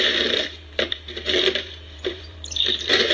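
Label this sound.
snow shovel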